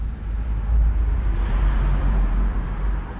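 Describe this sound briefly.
A vehicle passing by.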